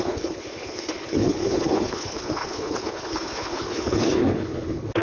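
Vehicle running along a road, a steady rumble of engine and road noise that swells near the end. The sound breaks off suddenly just before the end and goes on as a different recording.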